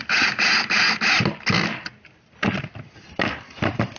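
Cordless drill boring into a wooden board in a quick run of short noisy bursts for about two seconds. A few separate knocks of wooden boards being handled follow.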